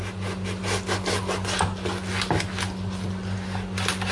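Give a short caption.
Small knife sawing through the rind of a passion fruit on a wooden chopping board.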